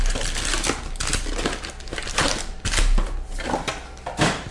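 Foil-wrapped trading card packs crinkling and rustling, with irregular little clicks and crackles, as they are pulled out of a cardboard hobby box and set down in stacks.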